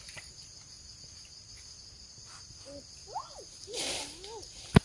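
Insects droning steadily in high-pitched grass, with a few faint rising-and-falling whines about three seconds in and two sharp snaps close together near the end.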